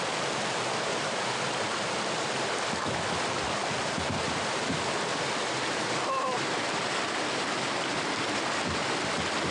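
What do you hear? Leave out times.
Steady rush of stream water running through a shallow, rocky outlet, with a few soft knocks of a plastic kayak hull as it is boarded and pushed off.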